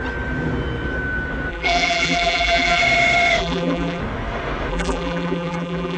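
Diesel locomotive hauling a passenger train, its engine and wheels making a steady rumble, with one loud horn blast of nearly two seconds about one and a half seconds in.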